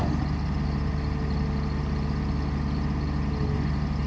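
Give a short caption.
Bobcat S70 skid steer's small three-cylinder diesel engine running steadily as the loader drives and turns on gravel.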